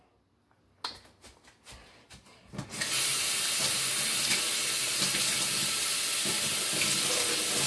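A kitchen faucet runs steadily for about six seconds, starting a little over two and a half seconds in, as ice cube trays are filled with water. A few light knocks of the plastic trays being handled come before it.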